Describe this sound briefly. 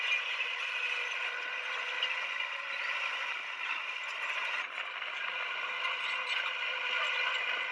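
Komatsu crawler bulldozer working: a steady mechanical drone with continuous clanking and rattling of its steel tracks.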